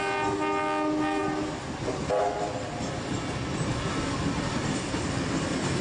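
A train horn sounds a chord in three blasts: a short one at the start, a longer one of about a second and a half, and a brief one about two seconds in. Under it runs the steady rumble and clickety-clack of passenger carriages rolling past.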